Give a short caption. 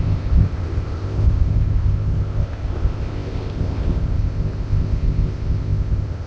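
Steady wind noise on the microphone of a camera moving at skating speed, mixed with the low rumble of inline skate wheels rolling over rough concrete.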